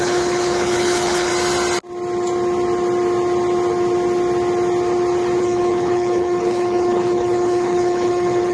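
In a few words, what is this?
thickness planer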